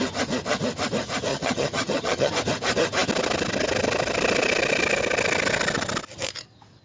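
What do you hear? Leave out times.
Hand saw cutting through a green tree branch in quick, even back-and-forth strokes.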